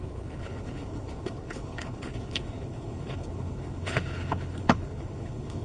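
Scattered light clicks and rustles of hands working a cord around a wooden stick toggle at the corner of a plastic tarp, with a sharper click just after four and a half seconds in, over a steady low background rumble.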